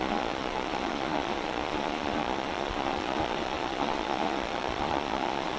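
Steady rushing of a shallow stream flowing over rocks.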